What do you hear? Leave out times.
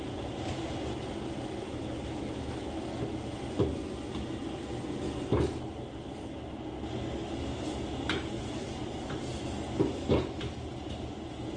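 A gas wok burner running steadily under leafy greens sizzling in a steel wok.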